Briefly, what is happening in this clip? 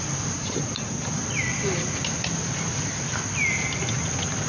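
Steady high insect drone.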